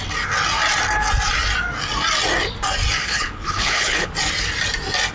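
A metal utensil scraping and rubbing around the inside of a metal bowl in repeated stirring strokes, mixing beaten sour yogurt starter into cooled, thickened milk.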